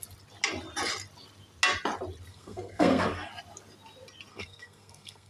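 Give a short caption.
Thick chickpea curry (ghugni) boiling in a pan.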